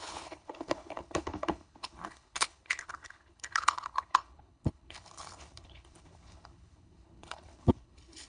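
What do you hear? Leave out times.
Baking prep sounds at a mixing bowl: dry cornbread mix rustling and pouring in, a few sharp cracks and taps as an egg is broken into the bowl.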